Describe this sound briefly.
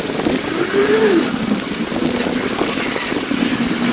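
Shielded metal arc (stick) welding arc from a Kazumi 200A inverter welder set at 110 amps, burning a 6013 electrode.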